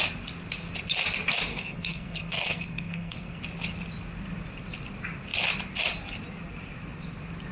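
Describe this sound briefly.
Plastic 9×9 puzzle cube being turned by hand: its layers clack and click in irregular bursts, with short pauses between turns.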